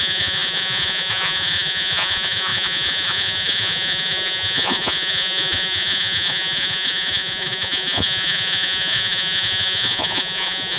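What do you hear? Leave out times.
Insect chorus: a steady, unbroken high drone holding two pitches, with a few sharp clicks in the later part.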